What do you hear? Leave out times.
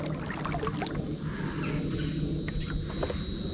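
Paddle strokes and water dripping and lapping around a stand-up paddleboard.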